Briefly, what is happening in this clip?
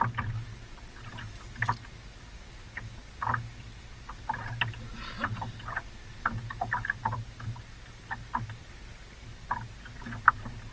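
Choppy lake water lapping and slapping against the hull of a small metal boat, making many irregular short knocks and splashes over a steady low rumble.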